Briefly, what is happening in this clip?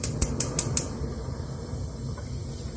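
A cooking utensil knocking and scraping in a nonstick pot as cubed beef is stir-fried.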